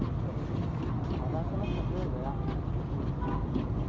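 Busy street noise: a steady traffic rumble with indistinct voices of people talking around it, and a brief high tone about halfway through.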